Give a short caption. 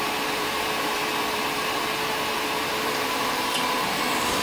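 Steady electric fan whir with a constant hum, from a fume extractor and the Elegoo Mars resin printer's cooling fan running as a print begins.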